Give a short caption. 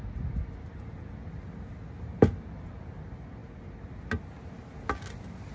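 Hooded crow pecking up food.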